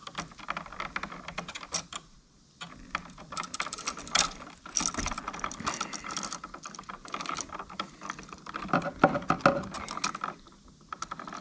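Needle-nose pliers and a screwdriver working bare copper ground wire onto a light switch's screw terminal: an irregular run of small metal clicks and taps as the wire is curled into a hook and the screw is turned.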